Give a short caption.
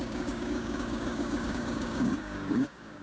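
2011 Arctic Cat M8 snowmobile's 800 H.O. two-stroke twin idling steadily.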